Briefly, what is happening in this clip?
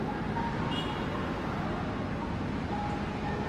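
Steady background rumble of road traffic, with faint short high tones scattered through it.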